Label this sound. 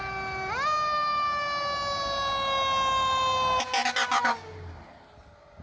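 fire truck siren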